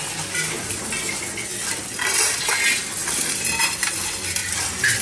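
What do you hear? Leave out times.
Grain being poured, heaped and swept by hand on several metal mandala offering plates at once: a steady rustling hiss of sliding grain, broken by frequent sharp metallic clinks of the plates and rings.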